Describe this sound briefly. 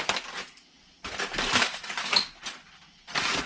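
Dense crackling and crunching as a smoked pork butt's crisp outer bark is broken and pulled apart by hand.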